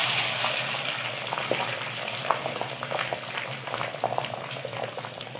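Beaten egg poured into hot oil in a kadhai, sizzling: a hiss that is loudest as the egg goes in and fades steadily, with scattered crackles and pops as it sets.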